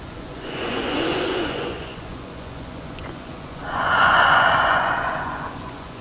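A woman breathing slowly and audibly: one soft breath about half a second in, then a longer, louder one about three and a half seconds in.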